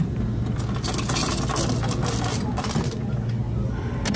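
Plates clinking as one is taken from a stack of white plates: a few sharp clicks, two close together near the end, over a steady low room hum.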